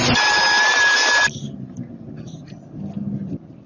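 Belt grinder sanding a small workpiece pressed against its running belt: a loud grinding rush with a thin steady whine that cuts off abruptly about one and a half seconds in. After that there is only a faint low hum and a few small clicks.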